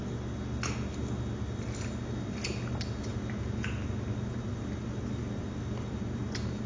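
Steady low room hum with a few faint, separate clicks of ice shifting in a glass tumbler as the drink is sipped and lowered.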